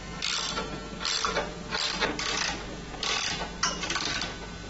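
Ratchet wrench clicking in a series of short strokes as a bolt on the crane mast is tightened, with a quicker run of clicks about four seconds in. The sound is faint.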